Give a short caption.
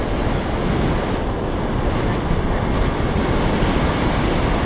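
Wind rushing over a camera's microphone during paraglider flight.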